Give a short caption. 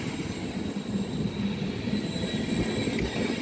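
Trenitalia regional double-deck train rolling slowly past, its wheels knocking over rail joints in repeated clusters of two to four clacks as each bogie passes.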